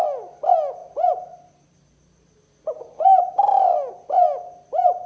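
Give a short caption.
Spotted dove singing.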